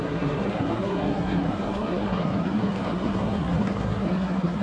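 Kubota MU5501's four-cylinder diesel engine running steadily under load at about 1800 rpm in low second gear, driving a rotary seeder that tills and sows hard stubble soil. A steady hum strengthens about halfway through.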